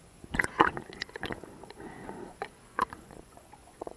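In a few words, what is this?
bubbles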